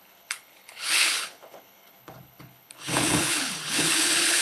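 Cordless drill-driver motor whirring, starting about three seconds in. Its pitch sags briefly as it bites on a screw in the turntable case, then holds steady as it turns the screw out.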